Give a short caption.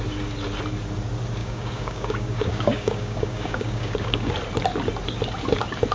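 Cap being worked off an upside-down plastic jug of hydraulic fluid, with faint scattered clicks of plastic, as the oil starts to pour and trickle into a paper coffee filter in a funnel.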